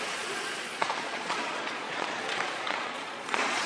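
Hockey goalie's skate blades scraping on the ice as he moves and settles into his stance, with a sharp knock about a second in and a louder scrape near the end.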